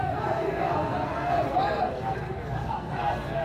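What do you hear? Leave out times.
A large marching crowd's voices, many people shouting and calling out together in a continuous din.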